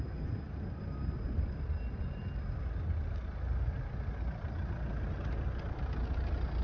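Steady city street traffic noise: cars idling and moving at an intersection, with a constant low rumble.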